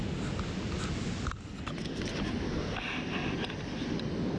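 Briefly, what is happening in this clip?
Ocean surf breaking on a rocky beach, a steady rush of waves, with wind rumbling on the microphone.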